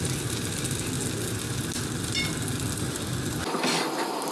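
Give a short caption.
Pancake batter frying quietly in a little oil in a pan, a faint steady sizzle.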